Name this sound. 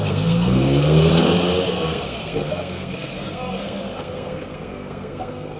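car engine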